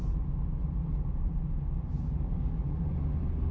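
Mazda MX-5 Roadster driving with the roof open, its 1.5-litre four-cylinder engine running under a steady low rumble of wind and road noise. A faint tone rises slowly near the end.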